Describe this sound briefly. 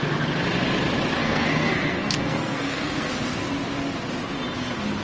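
Steady roadside traffic noise with vehicle engines passing.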